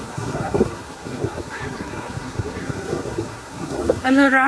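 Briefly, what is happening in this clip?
Steady low rumble of a car driving, with wind rushing on the microphone and faint voices in the background.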